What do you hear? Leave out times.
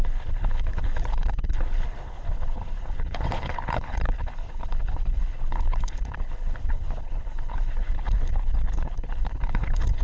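Downhill mountain bike rolling fast over a loose gravel and rock trail: tyres crunching and rattling over stones, with heavy wind buffeting on the microphone.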